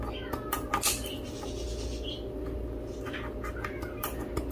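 Scissors snipping through the braided rope handle of a woven basket: a scatter of sharp clicks and crunches, the loudest about a second in and several more near the end, over a steady low hum.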